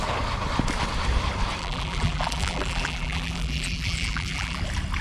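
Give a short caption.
Water splashing and trickling beside a fishing kayak.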